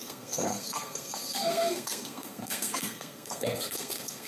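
African grey parrot's soft courtship-display noises: a string of quiet clicks with short high squeaks and a brief gliding note.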